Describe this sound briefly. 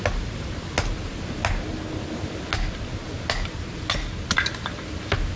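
Hatchet chopping wood on a log chopping block, splitting small pieces.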